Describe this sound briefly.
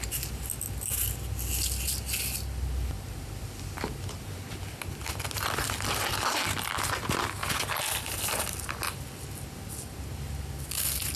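Slime being handled: scattered rustles and clicks as sequins and confetti are dropped onto glass trays of glossy slime.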